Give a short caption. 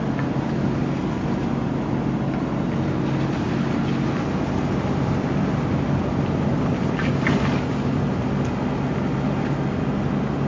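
Steady road and engine noise of a car driving slowly, heard from inside the cabin.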